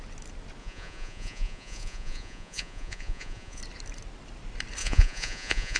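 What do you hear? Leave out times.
Small scattered metallic clicks and ticks of a spinning reel and rod being worked during a retrieve.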